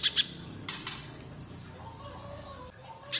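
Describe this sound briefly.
Little spiderhunter singing.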